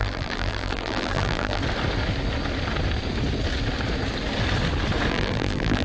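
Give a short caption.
Wind rushing over the action camera's microphone, with a mountain bike's tyres rolling over loose desert gravel as it rides down the trail.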